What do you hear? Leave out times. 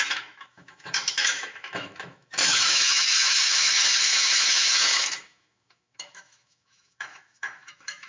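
Milwaukee M12 cordless electric ratchet driving an exhaust flange bolt on a catalytic converter, first in many short spurts.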